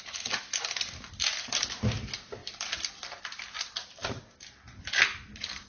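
Pokémon trading cards being handled and laid down on a desk: an irregular run of light papery flicks, slides and taps, with a couple of sharper slaps.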